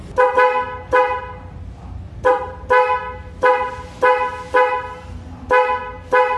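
Aftermarket dual loud horn on a motor scooter sounded in about a dozen short toots, some in quick pairs, each a steady blaring tone. Each toot is the horn button being tapped, which also flashes the wired-in driving light.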